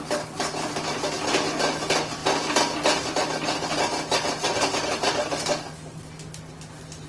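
Metal ladle scraping and clattering against a wok-style pan in quick stirring strokes, stopping about six seconds in, over a steady low hum.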